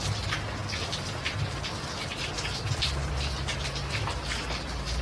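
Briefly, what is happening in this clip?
Steady rain falling on a wet walkway and its puddles: an even hiss dotted with many close, separate drop splats.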